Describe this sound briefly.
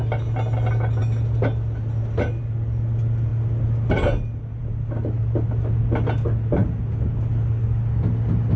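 Heavy diesel engine idling with a steady low drone.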